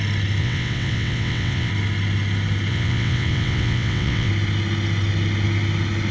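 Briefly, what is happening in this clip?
John Deere 6150R tractor's six-cylinder diesel engine running steadily under load while pulling a plough through the field.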